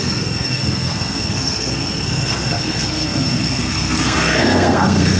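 Low rumble of a motor vehicle engine, growing louder near the end, over a steady high-pitched whine.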